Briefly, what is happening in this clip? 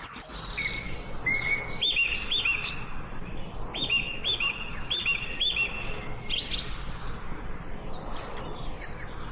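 Songbirds chirping and singing: quick high trills and runs of short repeated whistled notes, several birds at once. The recording is mixed as 8D audio, so the birds move around the listener's head on headphones.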